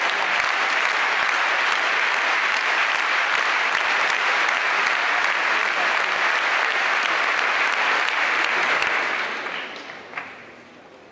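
Large tennis stadium crowd applauding a point, dense steady clapping that dies away over the last two seconds or so.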